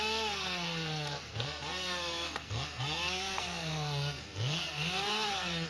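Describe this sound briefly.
Ported Husqvarna 395XP chainsaw idling low.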